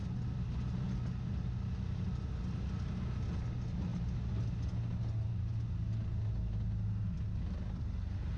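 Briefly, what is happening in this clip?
Side-by-side utility vehicle's engine running steadily under way on a rough dirt track, heard from inside the enclosed cab as a continuous low drone, with a few faint knocks from bumps in the track.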